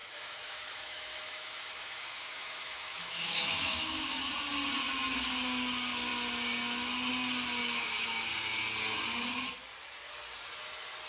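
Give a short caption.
Angle grinder cutting a 1095/15N20 Damascus steel blank in three long bouts, each a loud grinding hiss with the motor's pitch sagging under load. Between cuts the grinder runs free and quieter, its whine climbing back up.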